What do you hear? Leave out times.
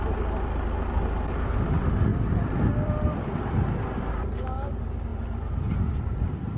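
Large delivery truck's engine running as it drives in and stops.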